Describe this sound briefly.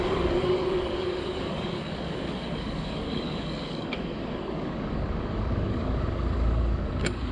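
Road traffic on a busy high street heard from a moving bicycle.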